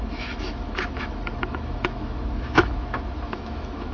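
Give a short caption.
Steady low hum of a desktop PC running as it boots.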